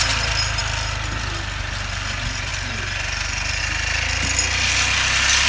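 Small off-road vehicle's engine running steadily as it drives across snow, heard as a low even hum, with a soft hiss over it.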